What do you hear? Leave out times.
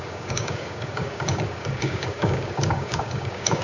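Hex key turning a quarter-20 cap screw into an aluminium bearing block.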